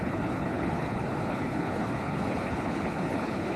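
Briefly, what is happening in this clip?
Steady roar of ocean surf breaking on the beach, mixed with wind noise.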